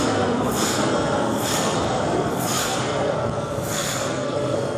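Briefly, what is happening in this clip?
Natural gas compressor station blowing down during an emergency shutdown: a loud, steady rush of gas venting.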